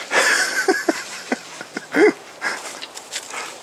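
A puppy scuffling on gravelly dirt, with a few clicks, then one short, loud yip about two seconds in.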